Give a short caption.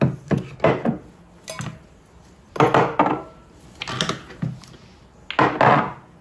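Cosmetic bottles and jars being picked up and set down on a vanity table.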